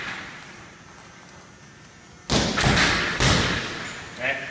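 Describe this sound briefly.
Punches landing on a hanging heavy bag.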